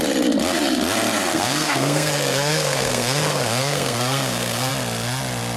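Petrol two-stroke chainsaw running at high revs just after starting. About one and a half seconds in, the throttle is pulsed up and down about every half second, and then the engine settles to a steadier, lower speed near the end.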